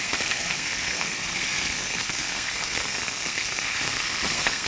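Chopped garlic and ginger sizzling in hot oil and a little water in a frying pan: a steady, dense crackle with a few faint pops.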